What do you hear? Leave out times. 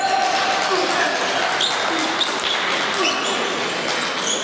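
Table tennis ball clicking off the paddles and bouncing on the table in a large, echoing hall, over a steady run of people's voices.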